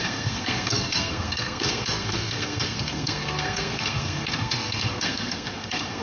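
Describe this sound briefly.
Irregular clicks and clanks of a hydraulic jack stand being worked to raise a metal oil drain pan, over a steady low hum.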